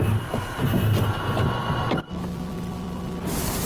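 VCR tape mechanism: a run of mechanical clicks and clunks, then a steady motor hum. About three and a half seconds in, an even hiss of tape static starts.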